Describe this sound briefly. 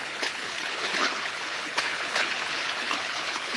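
Small waves lapping and splashing at the water's edge, a steady stream of little splashes and trickles, over a faint steady low hum.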